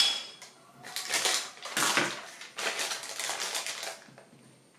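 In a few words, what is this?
plastic packaging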